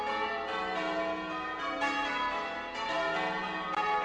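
A peal of English church bells ringing for a wedding, several tuned bells struck one after another, their tones overlapping.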